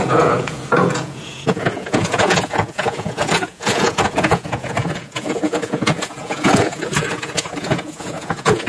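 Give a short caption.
Irregular light clicks, scrapes and taps of a screwdriver on screws and of a microwave oven's plastic front control panel being handled and worked loose, with a few louder knocks.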